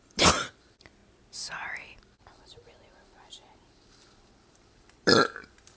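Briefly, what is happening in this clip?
Burps and whispered mouth sounds made right at an earphone's inline microphone.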